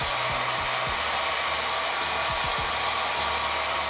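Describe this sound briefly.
Small handheld hair dryer switched on abruptly and blowing steadily: a rush of air with a steady whine over it.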